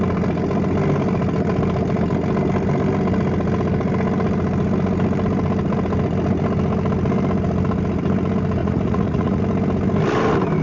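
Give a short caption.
Freshly rebuilt supercharged Rotax four-stroke three-cylinder of a 2005 Sea-Doo RXP running loud on a test fire.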